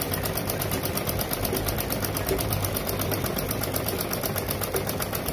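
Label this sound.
sewing machine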